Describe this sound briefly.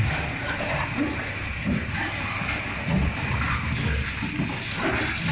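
Tap water running steadily into a stainless-steel tray of inky water.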